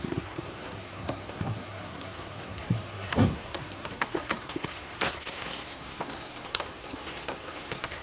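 Rain falling and drops striking a hard surface close by, many separate sharp ticks over a steady hiss, with one heavier knock about three and a half seconds in.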